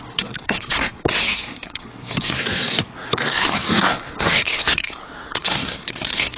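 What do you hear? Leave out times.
Snow being swept off a car windscreen in quick, irregular scraping strokes, with a few short pauses between runs.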